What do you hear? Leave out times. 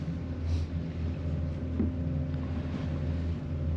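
A sailing catamaran's diesel engine running steadily under way, a low even hum.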